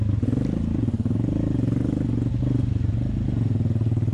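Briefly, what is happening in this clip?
Trail motorcycle engine running under load, its revs rising and falling as it picks its way over a rocky streambed.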